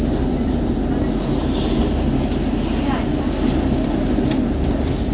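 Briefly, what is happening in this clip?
Cabin noise of a moving London double-decker bus: steady engine and road rumble.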